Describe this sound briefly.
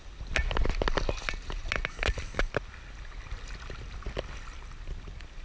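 Seawater sloshing and splashing against a camera held at the surface, dipping under and coming back up. Several sharp splashes come through, with quieter sloshing and gurgling between them.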